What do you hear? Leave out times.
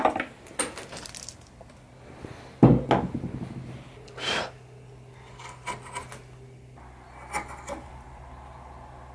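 Chisel driven into a wooden toy-horse blank: a quick run of about eight sharp knocks.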